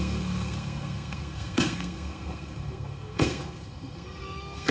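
Three sharp knocks about a second and a half apart: a coconut, stuck on the end of a hoe, is struck down hard to split it open.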